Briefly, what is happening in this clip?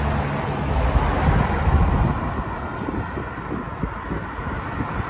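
A car driving past on the road.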